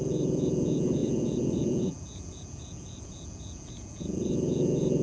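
A frightened dog hiding under a shipping container growls long and low. The growl breaks off for about two seconds in the middle and then starts again. Crickets chirp in a steady quick pulse behind it.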